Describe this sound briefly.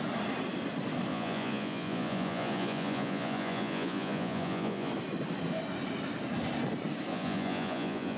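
Intermodal freight cars of a Florida East Coast Railway train rolling past at speed: a steady, loud rumble of steel wheels on rail, with rhythmic clicks as the wheels cross rail joints and a faint high wheel squeal at times.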